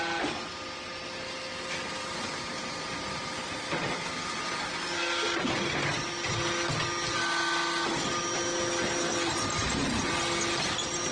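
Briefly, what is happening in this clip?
QT5-15 automatic concrete block making machine running.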